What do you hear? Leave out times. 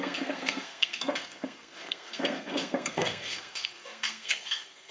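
Spoons and forks clinking and scraping against plates and bowls while people eat: many irregular sharp clicks.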